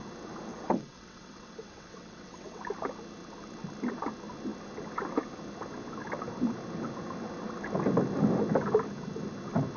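Choppy lake water slapping against a small boat's hull in irregular splashes, busiest about seven and a half seconds in.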